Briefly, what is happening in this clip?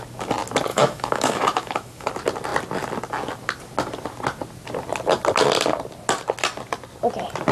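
Plastic and cardboard toy packaging crinkling and clicking irregularly as it is handled and its paper-covered twist ties are cut.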